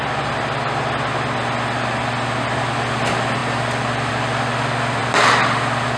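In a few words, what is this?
softball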